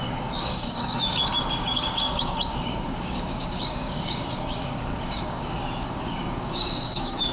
Soundscapes > Nature
Early morning birds singing peacefully before the sun comes up! Sound was recorded on a iPhone14 pro max with a TX wireless mic.